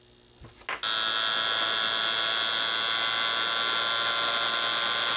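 A heat gun clicks on and its fan motor runs steadily with a high whine, shrinking the heat-shrink tubing over the soldered SCR leads. Before it, about a second and a half of quiet with a couple of small knocks.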